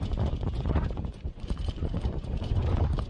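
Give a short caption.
Wind buffeting the microphone of a mountain bike on the move, a steady low rumble, with frequent rattles and knocks from the bike riding over a rough dirt track.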